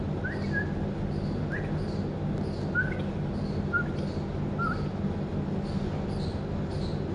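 Alexandrine parakeet giving soft, short chirps, about six in the first five seconds, over a steady low hum.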